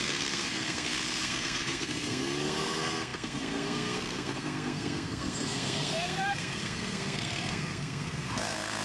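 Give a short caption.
Small youth quad ATV engines running on sand, their revs rising and falling as the riders throttle.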